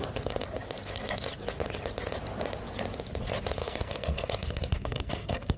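Close-miked crackling and scratching: a dense run of tiny clicks and crinkles, an ASMR trigger sound, thinning out shortly before the end.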